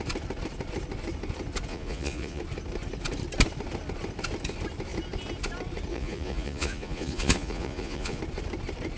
Welburn, York, UK - amanco choreboy 1924 ...
amanco chore boy 1924 stationary engine ... hit and miss open crank engine ... 1 and 3 quarter hp ... used as water pump ... corn sheller ... milking machines ... washing machines ... on display at the helmsley show ...
England, United Kingdom, 26 July 2022, 12:30